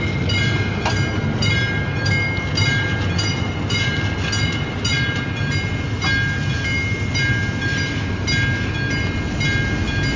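Railway level-crossing warning bell ringing in a steady rhythm, about two strikes a second, each strike ringing with several clear tones.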